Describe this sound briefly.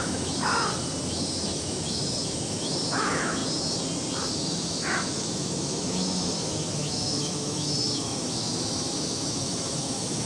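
A steady summer chorus of cicadas shrilling in the temple trees, with a pulsing, rhythmic texture in the buzz. A few short bird calls break in, in two clusters.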